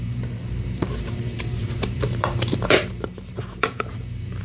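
Handling noise from a flat metal survival-card multi-tool and its paper insert: a few light clicks and taps, the loudest about three seconds in, over a low steady hum.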